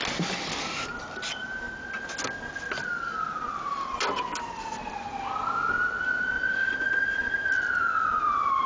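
An emergency-vehicle siren wailing, its pitch rising and falling slowly and repeatedly. A few sharp clicks and knocks of the metal projector being handled, the loudest about four seconds in.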